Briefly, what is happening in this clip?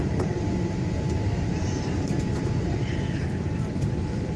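Steady roar of cabin noise inside a Boeing 787 Dreamliner descending on approach: engine and airflow noise, with a thin steady tone above it and a few faint clicks.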